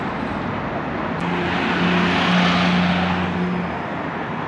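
A vehicle engine running at a steady pitch, its sound swelling louder from about one and a half seconds in and easing off near the end.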